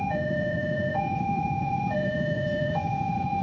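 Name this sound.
level crossing alarm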